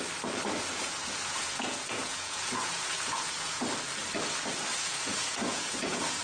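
Crushed ginger, garlic and green chillies sizzling in hot coconut oil in a non-stick kadai, with a spatula scraping and tapping against the pan in quick, irregular strokes while they are stirred.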